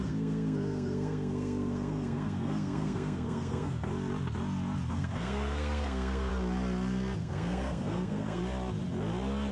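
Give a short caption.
Big-tire unlimited-class mud racer's engine revving hard through a mud pit, its pitch rising and falling again and again as the throttle is worked.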